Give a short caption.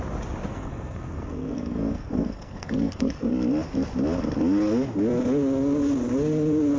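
Beta two-stroke enduro motorcycle ridden hard along a forest trail, the engine revving up and falling back again and again as the throttle is opened and shut. A few sharp knocks from the bike over rough ground.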